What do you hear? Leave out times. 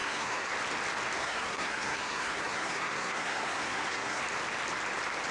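Large audience applauding steadily.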